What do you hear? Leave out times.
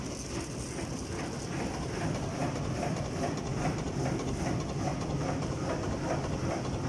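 Paper roll-to-sheet cutter running.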